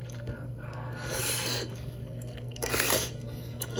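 A person eating a spoonful of hot fried rice, with two short breathy rushes of air, about a second in and again near three seconds, over a steady low hum.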